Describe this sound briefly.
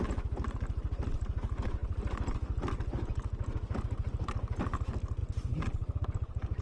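Motorcycle engine running steadily while the bike rides a rough, broken dirt road, with scattered knocks and rattles from the bike over the bumps.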